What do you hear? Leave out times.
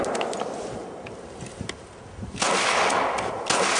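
Rapid, irregular gunfire from several shooters firing at once with AR-15 rifles and handguns. The shots overlap and each trails off in a short echo.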